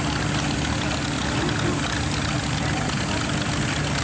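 Vintage tractor engines running steadily on the rally field, a continuous engine drone with a low, steady hum.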